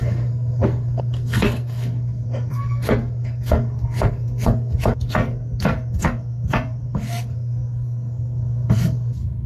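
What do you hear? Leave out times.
Kitchen knife chopping a green chili pepper on a wooden cutting board.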